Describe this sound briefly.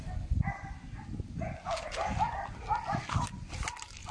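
Dogs barking and yelping repeatedly.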